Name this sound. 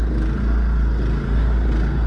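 water pump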